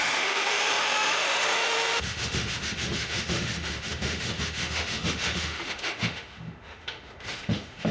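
Electric miter saw running through pine board for about two seconds, a slightly rising whine over the noise, then cutting off sharply. Then wooden Jenga blocks are hand-sanded with sandpaper in quick, steady rubbing strokes, with a few sharp wooden knocks near the end.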